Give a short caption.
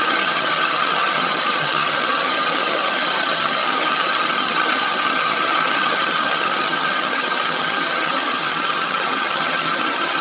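Dyson upright vacuum cleaner running steadily: a constant motor hum with a few steady high tones over a rushing hiss.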